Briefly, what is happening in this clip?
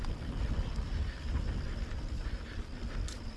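Mountain bike riding down a dirt trail: a steady rush of wind on the microphone and tyres on dirt.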